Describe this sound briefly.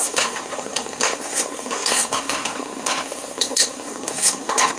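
Metal spatula scraping and tapping on a flat iron tawa as a paratha is pressed and turned while it shallow-fries.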